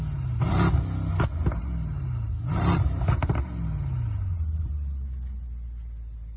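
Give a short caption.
Brabus Rocket 900's twin-turbo V8 revved repeatedly while standing still: about a dozen quick throttle blips, each with crackles and pops from the quad exhaust as the revs fall back.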